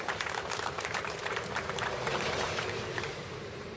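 A small crowd applauding with hand claps, thinning out and dying away about three seconds in.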